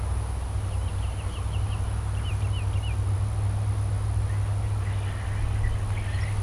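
A wild bird calling in two quick runs of short chirps, each run about a second long, over a steady low rumble of wind on the microphone.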